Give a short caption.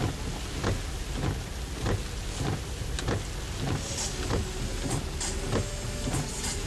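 Car interior on a rain-soaked road.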